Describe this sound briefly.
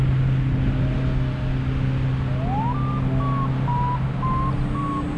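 A paragliding variometer beeps over wind rumbling on the microphone.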